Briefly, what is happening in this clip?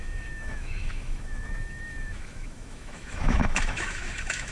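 A salmon thrashing in shallow water among shoreline rocks.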